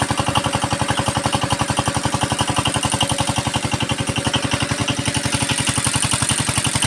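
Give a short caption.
Small stationary engine running steadily with a fast, even beat as it drives an irrigation water pump, with water gushing from the pump outlet into a tank.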